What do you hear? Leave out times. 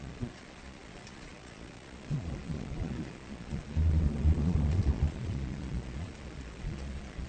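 Heavy rain falling steadily, with deep thunder.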